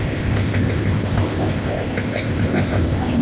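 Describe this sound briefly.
Freight cars of a CSX local freight train rolling past close by: a steady, loud rumble of steel wheels on the rails.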